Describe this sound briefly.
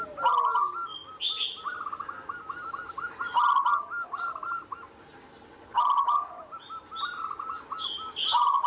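Zebra dove (perkutut) singing.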